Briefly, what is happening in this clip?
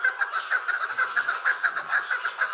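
Chukar partridges calling: a fast, continuous run of repeated chuk notes.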